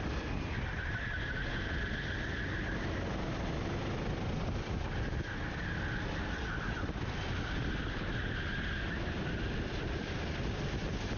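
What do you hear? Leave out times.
Sodi SR4 racing kart's 390cc single-cylinder four-stroke engine running hard, its pitch rising and falling as it accelerates and brakes for corners. A high tyre squeal comes in at several points through the corners.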